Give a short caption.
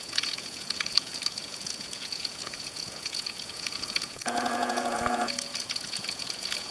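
Underwater sea ambience picked up by a submerged camera: a steady hiss sprinkled with small clicks and crackles.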